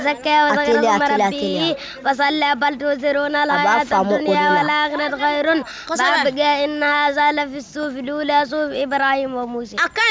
Unnamed Road, Markala, Mali - Turbo Quran 2
Turbo Qur'an 2 young boy recits surah